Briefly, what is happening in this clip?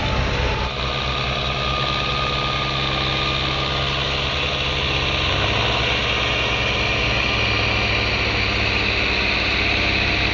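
Farm tractor diesel engines running steadily as they pull.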